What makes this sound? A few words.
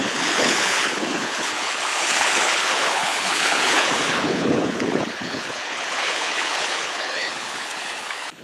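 waves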